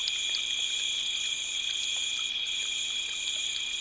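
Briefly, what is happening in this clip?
Night chorus of crickets: a steady, high-pitched trilling at several overlapping pitches that never breaks.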